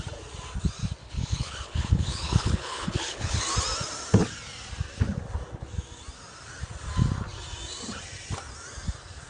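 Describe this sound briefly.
Team Associated B5M 1/10 electric 2WD RC buggy driving on a plastic-tile track.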